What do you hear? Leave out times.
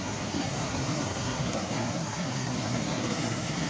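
Steady low rumbling outdoor background noise, like distant road traffic, with no clear animal calls standing out.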